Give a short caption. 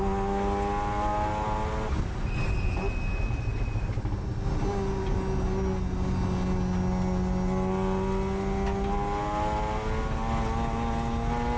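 Mazda RX-7 FD3S race car's turbocharged rotary engine heard from inside the cabin at full racing pace, its pitch climbing through each gear and dropping off at gear changes and lifts several times. A brief high steady tone comes and goes a few times.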